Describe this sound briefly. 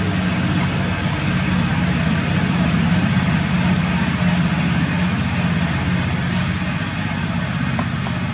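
Steady low hum of a running engine over a faint outdoor hiss.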